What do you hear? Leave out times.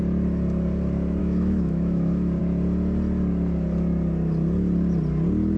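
Polaris RZR side-by-side engine running at a steady pace under the driver, heard from the cab.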